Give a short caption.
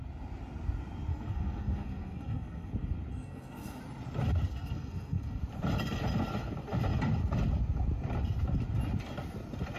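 Mack LR front-loader garbage truck running as it pulls past and drives off.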